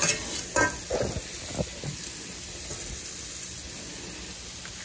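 A metal spatula clinking and scraping against a stainless steel frying pan while scrambled eggs are scooped out, with a few sharp clinks in the first two seconds, then only a faint steady background.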